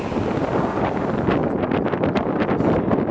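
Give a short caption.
Indistinct voices over a low rumble.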